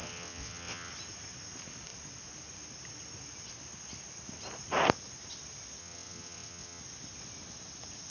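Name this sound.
insects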